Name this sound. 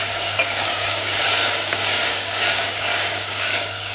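frying food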